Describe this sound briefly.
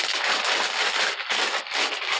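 Clear plastic zip-top bag crinkling and rustling in the hands as it is handled and opened.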